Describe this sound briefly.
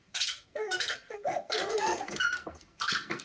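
Babies laughing in repeated short bursts, mixed with the squeaking of a dog's squeaky ball toy.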